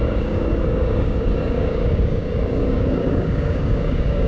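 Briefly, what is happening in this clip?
Motorcycle engine, the V-twin of a 2009 Suzuki DL650 V-Strom, running steadily at a slowly drifting speed under a heavy rumble of wind on the microphone, as when riding along at an even pace.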